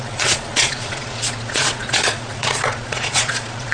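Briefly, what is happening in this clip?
Tarot deck handled and shuffled by hand.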